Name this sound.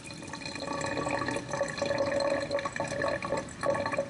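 running water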